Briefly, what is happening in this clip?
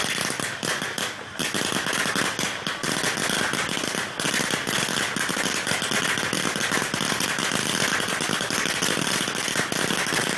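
Fireworks firing in a dense, rapid barrage of bangs and crackling, with columns of sparks shooting up from ground tubes.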